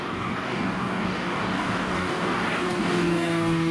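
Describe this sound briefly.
Sports cars accelerating past one after another.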